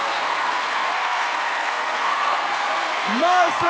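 Audience applauding, with a voice starting up near the end.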